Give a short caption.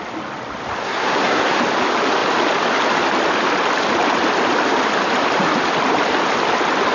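Small rocky creek running steadily, a continuous rush of water.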